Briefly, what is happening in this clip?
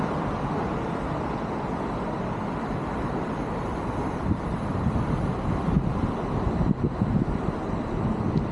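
Steady road traffic noise.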